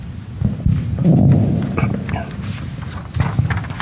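A faint, distant voice speaking off-microphone, with a louder stretch about a second in and a few soft knocks.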